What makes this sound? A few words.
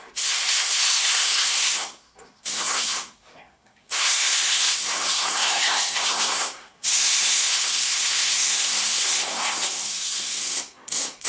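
air blow gun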